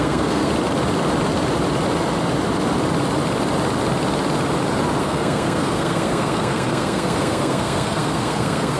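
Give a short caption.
Steady rushing of ocean surf breaking along the shore.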